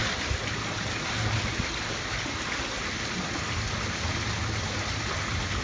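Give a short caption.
Steady outdoor hiss, like running or trickling water, with a low hum that comes and goes and a few faint knocks.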